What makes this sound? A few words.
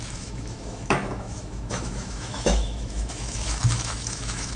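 plastic wrapping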